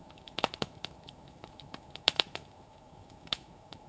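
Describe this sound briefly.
Wood campfire crackling.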